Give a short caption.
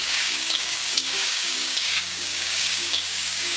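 Coated boneless chicken pieces sizzling steadily as they shallow-fry in hot oil in a wok, with a metal slotted spatula scraping and clacking against the pan a few times as they are stirred.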